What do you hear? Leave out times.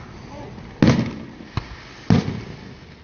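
Aerial fireworks going off.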